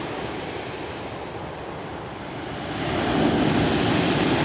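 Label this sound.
ocean waves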